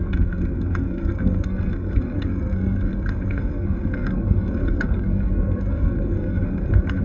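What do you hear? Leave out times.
Mountain bike being ridden on a paved path, heard from a camera mounted on the bike: a steady low rumble of tyres and wind, with frequent small rattles and clicks from the bike.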